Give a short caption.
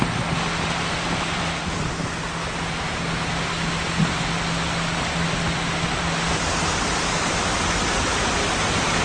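Surface water pouring over a stone weir and cascading down stonework into an open culvert stream.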